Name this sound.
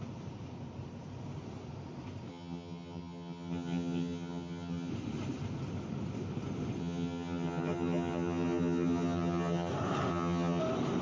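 train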